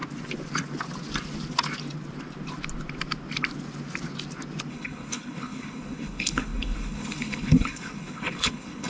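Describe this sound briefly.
Irregular small clicks and taps of hands handling cables, connectors and a small screwdriver while working on a machine's wiring.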